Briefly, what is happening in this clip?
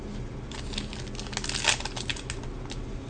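Foil trading-card pack wrappers being torn open and crinkled by hand, with cards being handled. The sharp crinkles come in irregular clusters over a low, steady hum.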